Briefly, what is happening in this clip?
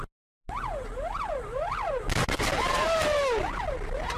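Emergency vehicle siren in a fast yelp.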